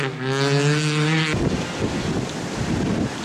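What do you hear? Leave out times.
Peugeot 206 rally car at full stage pace, its engine revving hard, the pitch repeatedly dropping and climbing again as it brakes, shifts and accelerates.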